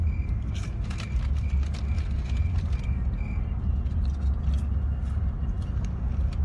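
Steady low rumble inside a car cabin, with soft crunches of chewing puffed corn snacks about half a second in. A faint high beep repeats about three times a second and stops about three seconds in.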